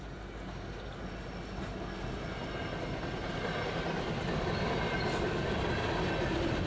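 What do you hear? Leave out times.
Horn of a BNSF diesel freight locomotive, a GE ES44AC, blowing a long blast, a short blast and a final long blast, typical of a level-crossing signal. After the last blast cuts off, the steady noise of the locomotives and empty coal cars rolling past grows louder.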